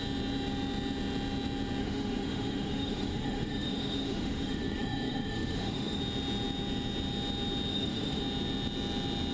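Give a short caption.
Boeing CH-47 Chinook heard from inside its cabin in flight: a loud, steady drone of the twin turbine engines and rotors with constant high whining tones over a rush of air through the open rear ramp.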